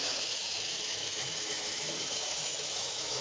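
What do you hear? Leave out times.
Mainline J72 OO gauge model locomotive running round the layout with its coaches. Its small electric motor, freshly fettled gears and new axles make a steady high whirring hiss, with the wheels rattling on the track.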